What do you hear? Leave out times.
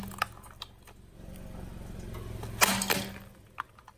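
Car tyre rolling over and crushing brittle objects: a string of sharp cracks and snaps over the low, steady running of the car's engine.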